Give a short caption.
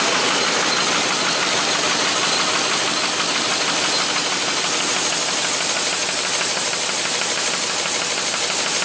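Curtius envelope-making machine running at production speed: a rapid, even mechanical clatter over a steady hiss.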